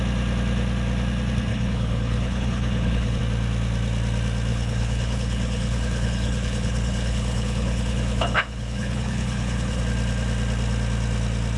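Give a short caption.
Pattibone "25" Multikrane crane tractor's engine running at a steady idle.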